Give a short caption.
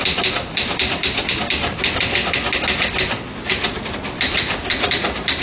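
Fast typing on a keyboard.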